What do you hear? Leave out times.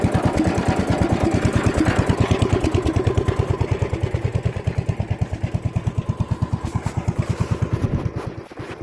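Wheel Horse Raider 10 garden tractor's single-cylinder Kohler engine idling with a steady, rapid firing beat.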